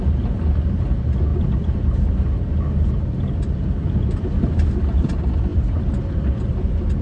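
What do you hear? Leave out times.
Car driving along a rough gravel road, heard from inside the cabin: a steady low rumble of engine and tyres.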